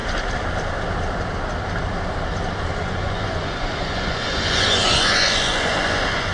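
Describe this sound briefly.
Steady road and wind noise from a car driving along a town road.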